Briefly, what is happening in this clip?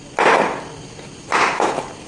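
Knife chopping raw green mango on a cutting board.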